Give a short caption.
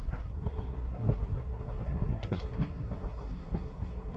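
Passenger train running along the track: a steady low rumble with scattered, irregular clicks and clacks from the wheels on the rails.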